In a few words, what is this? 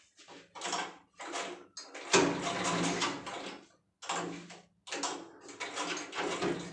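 sewing machine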